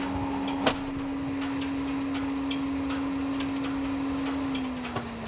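Can-Am Maverick X3 side-by-side's turbocharged three-cylinder engine idling steadily, its pitch dropping slightly near the end, with a sharp click about half a second in.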